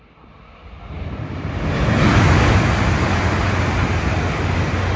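A Tohoku Shinkansen bullet train passing through the station at high speed. A rushing noise of air and wheels swells over the first two seconds and stays loud, with a low hum under it.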